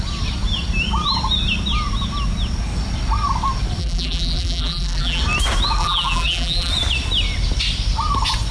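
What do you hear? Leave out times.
Birds calling.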